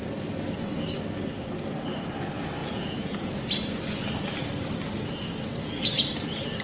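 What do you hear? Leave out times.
Birds chirping in tropical woodland.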